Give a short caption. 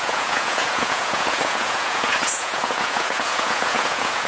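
Heavy rain falling on a tent: a steady, dense hiss with a few sharper ticks scattered through it.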